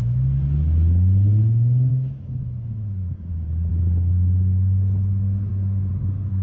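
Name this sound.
car engine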